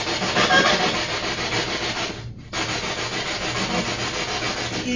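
Spirit box sweeping through radio stations: a steady static hiss that cuts out briefly about two seconds in.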